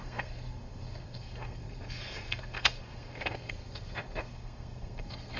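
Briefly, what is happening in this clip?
Scattered light clicks and faint brief rustles of desk handling, irregularly spaced, over a steady low electrical hum.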